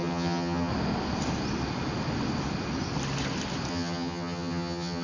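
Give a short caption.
Outdoor ambience: insects keep up a steady, thin high drone over a low rumble.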